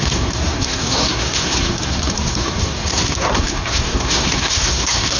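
Hoofbeats of a ridden Thoroughbred gelding moving over soft arena footing. They are a faint, uneven run of dull thuds that grow louder near the end as the horse passes close.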